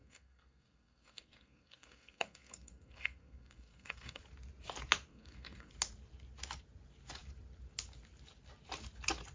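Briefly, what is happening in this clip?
Thick speckled slime squeezed and kneaded by hand, giving off irregular sticky pops and crackles.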